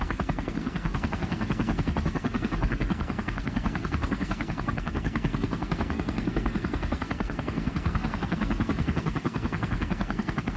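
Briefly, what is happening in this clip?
Drone's propellers and motors whirring steadily with a fast, even pulsing.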